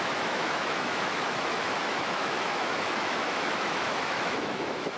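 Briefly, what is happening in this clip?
Water of a large waterfall rushing and crashing in a steady, dense rush.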